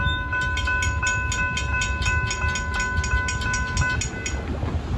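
Railroad grade-crossing bell ringing rapidly, about four strikes a second, while the warning lights flash and the gates rise after the train has cleared. It stops about four and a half seconds in, leaving a low rumble.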